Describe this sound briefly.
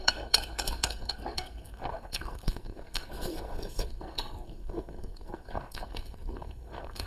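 Close-miked chewing and crunching of a mouthful of rice with preserved mustard greens and braised pork belly, with mouth clicks throughout.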